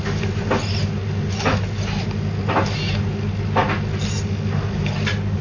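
Servo motors of a MeArm robot arm running in short, irregular bursts as the arm moves under joystick control, over a steady low hum.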